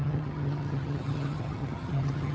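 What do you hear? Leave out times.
Street ambience with car traffic going by: a steady rush of engines and tyres with a low hum that comes and goes.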